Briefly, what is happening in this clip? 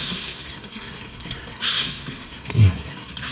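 Small electric motor and plastic gearbox of a Bluetooth toy RC car whirring in about four short bursts as it is driven forward and back from a phone app.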